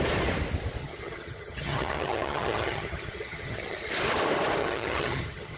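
Small waves breaking and washing up a sandy beach: three surges of foamy hiss, about two seconds apart, each swelling and fading away.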